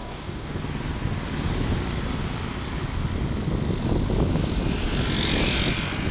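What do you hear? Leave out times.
Motorcycle engine running under steady wind and road rush while riding.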